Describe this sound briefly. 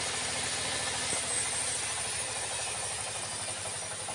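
Engine-driven vertical band sawmill running.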